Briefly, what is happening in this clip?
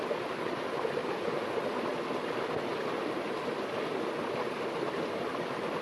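Small forest stream spilling over a rock ledge in a short cascade into a shallow pool: a steady rushing and splashing of water.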